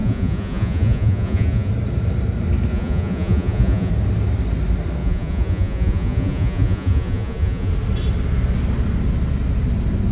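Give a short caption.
Ride noise inside a moving city bus.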